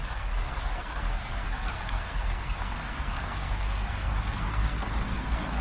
Utena, Lithuania, under the pedestrians bridge
listening under oedestrians bridge. the road is near